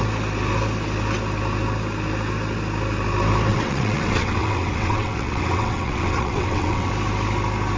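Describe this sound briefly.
Vehicle engine idling steadily.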